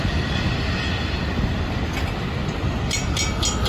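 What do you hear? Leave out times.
Double-stack intermodal freight train rolling past.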